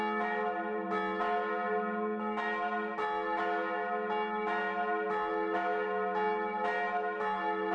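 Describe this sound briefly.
Full peal of two electrically swung bronze church bells, heard close up inside the bell tower.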